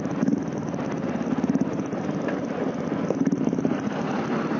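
Royal Enfield Thunderbird 350X single-cylinder engine with an aftermarket silencer, running steadily at cruising speed, a fast even thumping from the exhaust, mixed with the other Bullet riding close ahead, a combined note the rider likens to a Harley-Davidson. Wind noise on the microphone.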